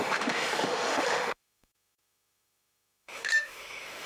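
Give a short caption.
Skateboard wheels rolling on a concrete skatepark surface, broken by sharp clacks of the board striking the concrete.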